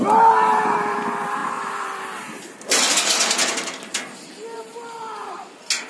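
A man's long, held scream as he leaps on a rope jump, sliding slightly down in pitch. About three seconds in comes a loud rush of wind noise, then a shorter shout.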